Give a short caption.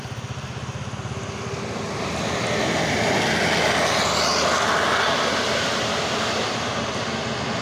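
Road traffic passing close by on a downhill road, with trucks and a car.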